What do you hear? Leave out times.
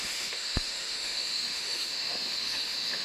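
Charcoal fire under a whole chicken grilling in a wire basket.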